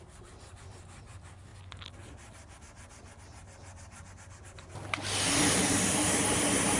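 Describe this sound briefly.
Sponge applicator scrubbing a car's exhaust tips with polishing soap, a faint rubbing.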